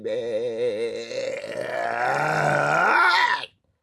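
A voice singing a long, wavering note with heavy vibrato. It swells louder towards the end and cuts off suddenly a little before the end.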